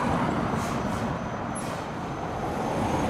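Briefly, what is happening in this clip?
Fire engine sirens wailing in slow rise-and-fall sweeps.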